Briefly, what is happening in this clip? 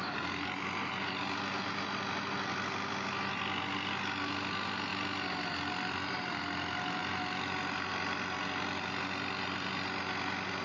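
Mahindra Arjun 555 Power Plus tractor's four-cylinder diesel engine running steadily at about 1500 rpm under load, pulling a rotavator through tilled soil in first low gear.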